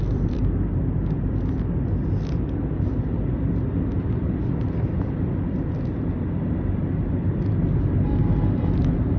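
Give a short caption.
Steady low rumble of a car driving, heard from inside the cabin: engine and tyre noise on the road.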